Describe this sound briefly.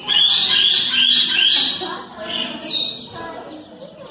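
Baby chicks peeping.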